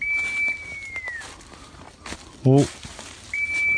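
A long whistled note, held level and then falling away at the end, heard twice: the first just after the start, lasting about a second, the second starting near the end. A handler's whistle to a pointing bird-dog pup.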